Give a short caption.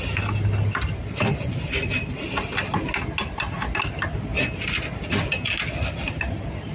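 Metal wrench clicking and clinking on a stiff, seized nut as it is worked back and forth to loosen it.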